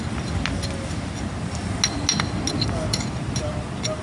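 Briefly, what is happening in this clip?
Sharp stone clinks as a paving hammer taps small square paving stones into place and the stones knock against one another, setting Portuguese mosaic pavement (calçada) by hand. The clinks come at irregular intervals.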